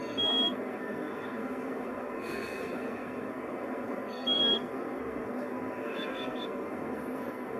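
Inspire sleep apnea therapy remote beeping as its buttons are pressed: two short, high beeps about four seconds apart, then a fainter quick run of three pips near the end, over a steady background hum.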